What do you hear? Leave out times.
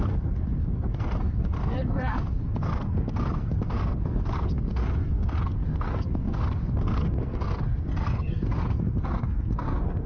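Thoroughbred gelding galloping on grass.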